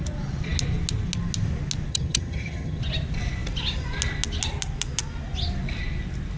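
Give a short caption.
Birds chirping.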